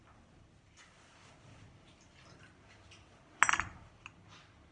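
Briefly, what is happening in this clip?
Glass cruet and gilded metal chalice clinking as they are handled during the purification of the vessels after Communion.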